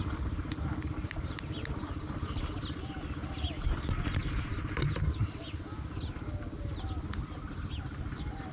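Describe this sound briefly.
A steady high-pitched insect chorus with pulsing low croaks and many short repeated animal calls.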